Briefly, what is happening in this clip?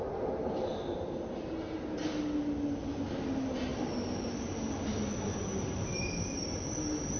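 Glasgow Subway train running into the station: its motor whine falls in pitch as it slows.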